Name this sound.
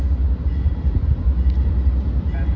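diesel locomotive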